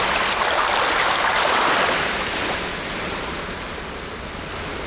Soundscapes > Nature
Calm Sea Waves2- Japan - Binaural
Recorded waves on a beach in a small quiet town in Japan. Recorded with: Zoom H5 Soundman OKM2 Classic
water, beach, waves, japan, binaural, field-recording